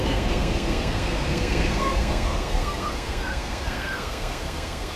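Wind rumbling on the microphone over moving creek water, with a few short, high whistled notes from about two to four seconds in, the last one falling.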